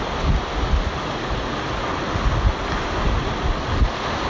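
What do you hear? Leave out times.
Ocean surf washing on the shore as a steady rush, with wind buffeting the microphone in repeated low gusts.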